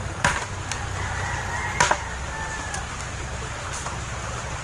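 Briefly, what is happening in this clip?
Machete chopping thin firewood branches.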